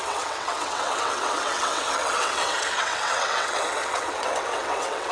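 New Bright Holiday Express battery-powered toy train running on its plastic track: a steady whirr of the motor and wheels with faint light clicks, slightly louder in the first half as the cars pass close by.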